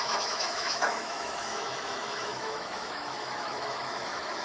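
Heavy machinery noise from a Caterpillar mining excavator loading a haul truck: a steady, even rumble and clatter. A sharper knock comes at the start and another about a second in.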